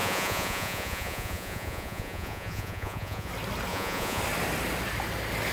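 Small waves washing up onto a sandy beach, swelling at the start and again near the end, with wind rumbling on the microphone.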